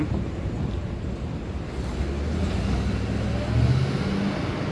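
A car driving past on the street: a low engine and tyre rumble that builds to its loudest about four seconds in, then eases off, over steady street noise.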